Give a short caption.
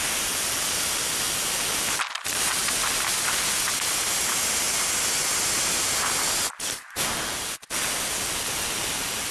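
Bosch rotary hammer with a 1-inch bit drilling into a granite-like boulder.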